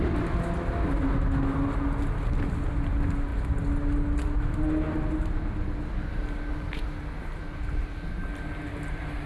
Schwanthalerstraße, 慕尼黑 Germany - walking in the Street
walking in the Street.traffic sound
Munich, Germany, May 2014